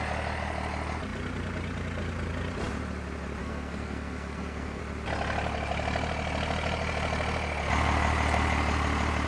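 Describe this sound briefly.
Engines running steadily, the sound stepping abruptly in level a few times where the footage cuts.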